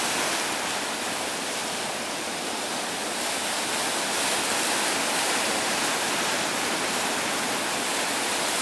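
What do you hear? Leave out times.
Steady rush of ocean surf and whitewater.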